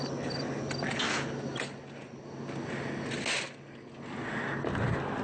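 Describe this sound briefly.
Handling noise on a phone microphone covered in the dark: a few short rustles and knocks.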